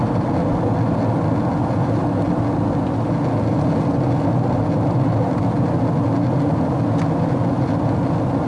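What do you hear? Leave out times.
Steady road noise of a car travelling at speed, heard from inside: tyre and engine rumble that stays even throughout.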